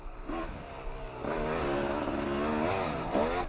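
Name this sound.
dirt bike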